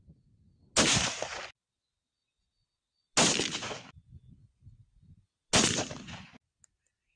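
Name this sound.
rifle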